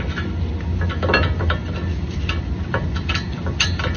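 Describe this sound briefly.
Scattered metal clicks and clinks as a front brake caliper is held against the hub and its mounting bolts are threaded in by hand, with a few sharper knocks.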